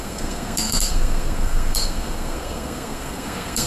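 A few faint, sharp clicks from computer input: a quick run of three just before a second in, a single click near two seconds and another near the end.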